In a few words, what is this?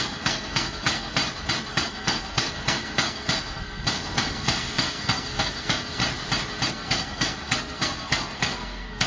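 hydraulic breaker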